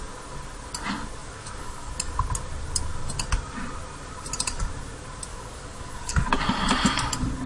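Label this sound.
mouse and keyboard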